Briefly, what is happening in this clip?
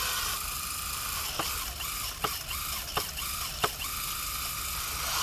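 Small electric motors and hydraulic pump of a radio-controlled model wheel loader whining steadily, swelling in a few louder surges as it works its bucket, with scattered sharp clicks.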